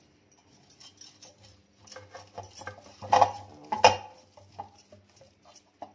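Pastry brush spreading butter inside a metal tube pan: soft scraping and light tapping, with two louder knocks against the pan a little under three and a half and about four seconds in.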